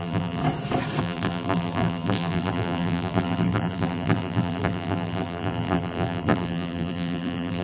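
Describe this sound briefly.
Meat grinder running.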